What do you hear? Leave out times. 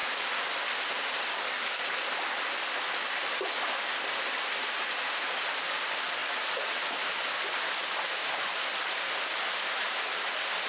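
Water running and splashing steadily into a koi holding tank, a continuous even rush.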